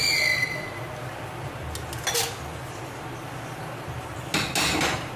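Metal kitchenware clinking: steel cookie cutters and a stainless steel bowl knocked together on the counter. There is a single clink with a short ring, then a louder clatter of several knocks about four and a half seconds in.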